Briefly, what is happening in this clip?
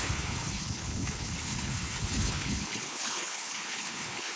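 Razor touchless automatic car wash gantry spraying water and foam onto a car.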